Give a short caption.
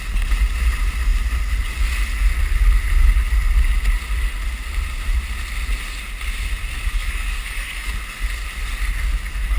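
Dog sled gliding along a packed snow trail: the runners hiss steadily over the snow, under a fluctuating low rumble of wind and motion on the microphone.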